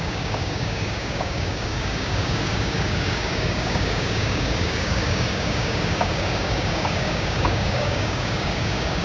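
Steady rushing background noise, like a ventilation fan, with a few faint light clicks scattered through it.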